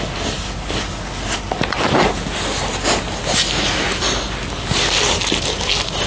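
Rottweiler puppy gnawing and mouthing a red rubber chew toy and rope toy: scattered soft clicks and chewing sounds, with a louder cluster of sharp chomps a little over one and a half seconds in.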